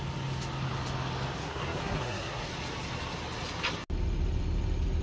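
Street background noise with a steady low hum that stops after a second and a half. About four seconds in, an abrupt cut to a garbage truck's diesel engine idling, a strong low rumble heard from inside the cab.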